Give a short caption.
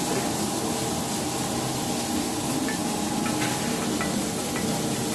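Open restaurant kitchen at work: a steady hiss of food cooking on a flat steel griddle and in boiling water over a steady hum.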